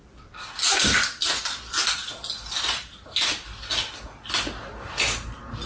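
Close-up chewing of crispy deep-fried pork skin: a string of sharp, irregular crunches starting about half a second in, the first ones loudest.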